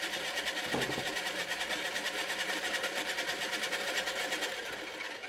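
Electric pottery wheel motor running at speed with a fast, even whirring rattle as it spins a paint-covered vinyl record. There is a single sharp knock about a second in, and the motor sound fades away near the end as the wheel is stopped.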